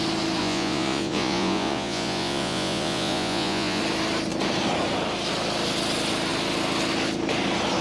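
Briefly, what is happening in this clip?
Hot-water carpet extraction wand drawn across carpet, its truck-mounted vacuum running with a steady roar and hum. The hiss drops away briefly a few times as the strokes change.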